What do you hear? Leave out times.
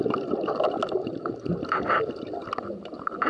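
Scuba diver breathing through a regulator underwater.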